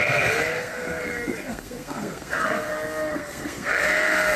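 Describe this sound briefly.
Dorset sheep and lambs bleating over and over at a hay feeder, many short calls overlapping throughout, with a few dull low knocks in between.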